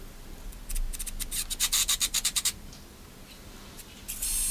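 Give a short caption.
Cordless drill-driver driving screws into plywood, faint.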